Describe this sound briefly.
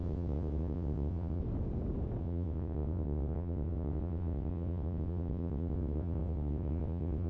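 Steady wind buffeting the microphone over a low road rumble, as from a camera held at the window of a moving car.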